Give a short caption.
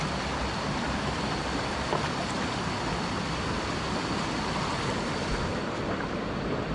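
Stream water rushing steadily, an even wash of noise with no breaks.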